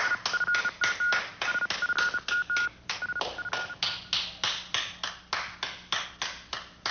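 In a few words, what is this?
clapping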